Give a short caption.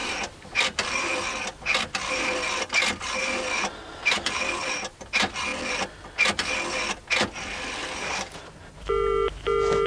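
Telephone line hiss and clicks heard while a number is dialled.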